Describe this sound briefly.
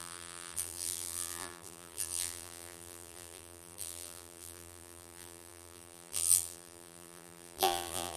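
A long metal spatula scraping and knocking against a metal karahi as a mutton and potato curry is stirred, over the sizzle and bubble of the thick, nearly cooked gravy. There are a handful of separate sharp scrapes.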